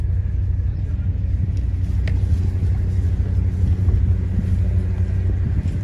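Wind buffeting a phone microphone outdoors, a steady, flickering low rumble. A faint click sounds about two seconds in.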